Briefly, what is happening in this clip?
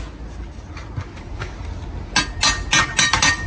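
Steel brick trowel scraping wet mortar, and concrete blocks being tapped down into the mortar bed to level.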